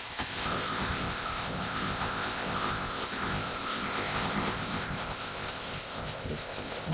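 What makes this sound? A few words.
car engine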